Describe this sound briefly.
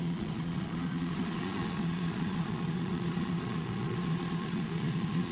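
Large John Deere tractor's diesel engine running steadily while it drives a grain cart's unloading auger, pouring soybeans into a semi trailer.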